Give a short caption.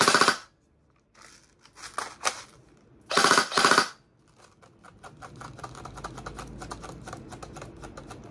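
G&G ARP 556 2.0 airsoft electric gun (AEG) firing full-auto bursts, its gearbox cycling very fast.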